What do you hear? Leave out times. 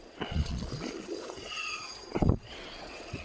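Hooked trout splashing in the shallow stream water while being played on a spinning rod, mixed with close rustling and bumping of the camera against clothing.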